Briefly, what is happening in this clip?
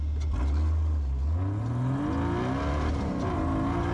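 An off-road race vehicle's engine accelerating.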